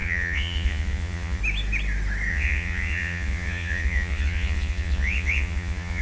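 Birds chirping: many short, quick up-and-down calls, over a low steady hum.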